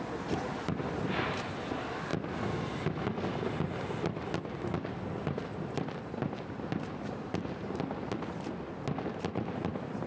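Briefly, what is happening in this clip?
Aerial firework shells bursting in quick succession.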